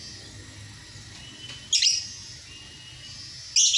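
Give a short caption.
Caged songbird singing.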